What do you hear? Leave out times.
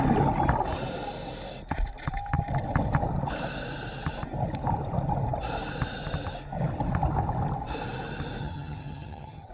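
A snorkelling diver breathing hard through the snorkel.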